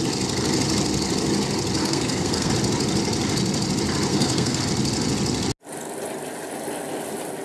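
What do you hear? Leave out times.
Portable concrete mixer's engine running steadily under load, with the drum turning.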